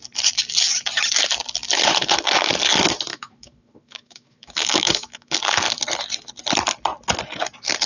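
Foil wrapper of a baseball card pack crinkling and tearing as it is ripped open by hand. It comes in two spells of short rips with a pause of about a second and a half between them.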